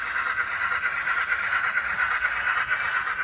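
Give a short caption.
Sound-fitted N gauge model of a BR Standard Class 5 steam locomotive running, its onboard speaker playing a continuous steam exhaust beat, thin and without bass.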